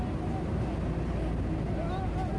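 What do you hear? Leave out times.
Large tour buses' diesel engines idling with a steady low hum, under scattered voices of people standing around.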